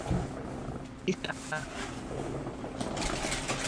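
A person's quiet, breathy laughter: a few short bursts between one and two seconds in, in a pause in the talk.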